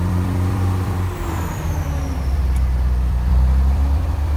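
Scania torpedo truck's diesel engine running, heard inside the cab. About one and a half seconds in, the sound dips briefly as the gears are shifted, then the engine pulls again at a lower pitch.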